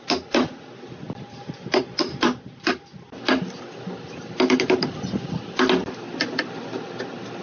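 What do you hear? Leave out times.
Wooden mallet striking a chisel to chop out a bow-tie (butterfly key) recess across a crack in a wooden slab: sharp knocks, some single and some in quick runs of taps, with short pauses between.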